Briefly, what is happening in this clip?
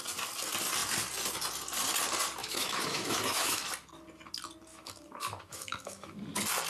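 Cutlery clinking and scraping against dishes and containers during a meal, with many small sharp clicks.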